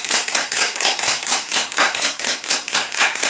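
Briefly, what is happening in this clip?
Tarot deck being shuffled in the hand.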